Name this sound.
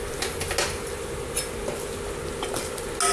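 ladle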